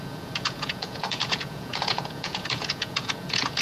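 Typing on a computer keyboard: irregular keystrokes coming in short quick runs.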